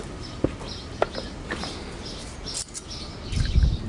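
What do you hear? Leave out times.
Small birds chirping in repeated short bursts.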